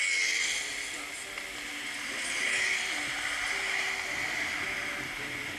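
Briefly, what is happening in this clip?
Wind and road noise from riding a bicycle.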